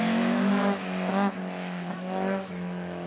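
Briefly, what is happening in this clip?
Opel Kadett C coupé's four-cylinder engine on a slalom run, revving up hard and dropping back again and again as it accelerates between the cones and lifts for the turns.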